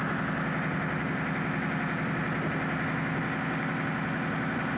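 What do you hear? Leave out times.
Motor launch's engine running steadily and loud, with an even, fast pulse.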